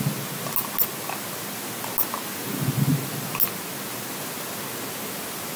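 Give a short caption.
Computer mouse clicking.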